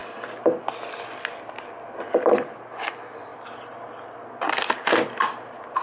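A plastic snack bag of five-spice peanuts crinkling as it is handled, then peanuts clattering into a small ceramic cup in a quick cluster of clicks about four and a half seconds in.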